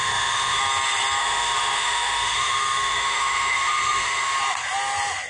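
LEGO L motor, switched on from its battery box, spinning with a steady high whine as it drives the worm-gear mechanism. Near the end there is a click, the whine drops in pitch and then cuts off.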